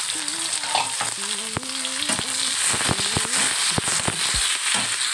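Chopped onions sizzling loudly in hot oil in a kadhai. From about one and a half seconds in, a metal spatula clatters and scrapes against the pan as they are stirred.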